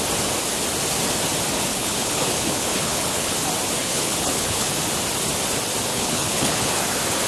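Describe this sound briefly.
Waterfall running, a steady even hiss of falling water carrying across the plunge pool, with no change in level.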